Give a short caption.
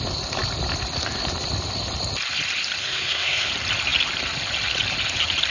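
Minestrone simmering in a cast-iron skillet over a wood fire, a steady bubbling hiss.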